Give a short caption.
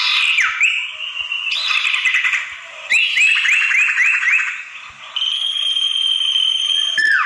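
Bird-lure recording of sirtu (common iora) calls: a quick run of about five upswept chirps, long steady whistled notes, and sharp falling notes, over a busy background of other twittering.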